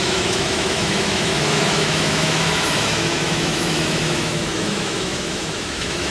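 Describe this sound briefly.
Inside a coach driving at night: steady engine and road noise with horn toots.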